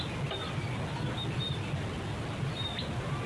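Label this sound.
ambience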